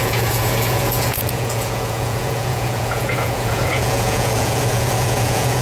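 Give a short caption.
Light clinks and taps now and then, about a dozen in all, the kind a macaw's beak and feet make against stainless steel bowls on its perch stand, over a steady low machine hum.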